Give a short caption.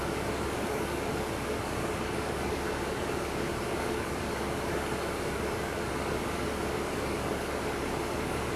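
Steady drone inside the cabin of a NABI 40-SFW transit bus standing at a stop: its Caterpillar C13 diesel idling, blended with the air-conditioning blower.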